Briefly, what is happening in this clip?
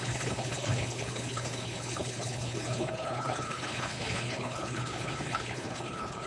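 Electrolux LAI17 17 kg top-load washing machine in its rinse stage: water running and sloshing in the tub of wet towels over a steady low hum.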